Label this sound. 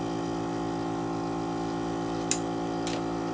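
air compressor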